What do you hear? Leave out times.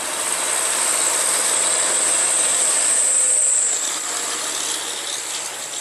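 Diesel trucks driving past one after another, each engine and its tyre noise swelling and fading.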